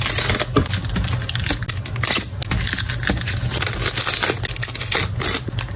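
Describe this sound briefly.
Clear plastic manga covers crinkling and rustling as paperback volumes are slid into them and smoothed, with scrapes and many small clicks and knocks from the handling.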